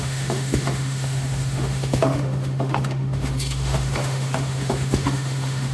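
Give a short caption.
Automatic O-ring assembly machine running: a steady low hum under continual small clicks and clinks of metal parts and mechanisms.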